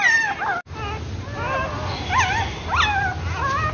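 Very young puppies whimpering: a string of short, high-pitched squeaky cries that waver up and down in pitch, several overlapping.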